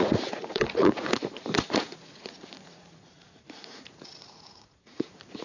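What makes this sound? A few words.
handling noise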